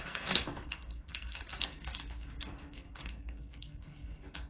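Plastic film wrapper of a convenience-store rice ball crinkling and crackling as it is pulled open: a scatter of sharp crackles, loudest in the first half-second.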